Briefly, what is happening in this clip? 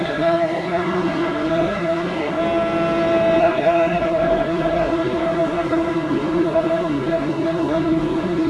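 Bhramari pranayama: a group of people humming one long, steady bee-like note together with their ears closed.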